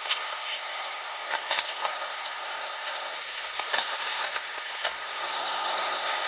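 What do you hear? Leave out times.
Handheld power tool running on workpiece material with a steady whine and a high hiss, its pitch shifting with the load.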